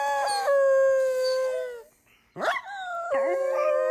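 A dog howling: two long howls, each sliding slowly down in pitch, with a short break between them about two seconds in.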